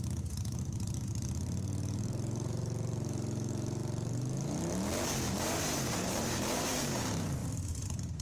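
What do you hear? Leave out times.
Warm Victory V-twin motorcycle with a modified 116 cubic-inch engine and Conquest Customs exhaust pipes, idling.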